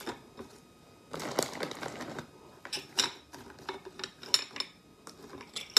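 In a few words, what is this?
plastic packet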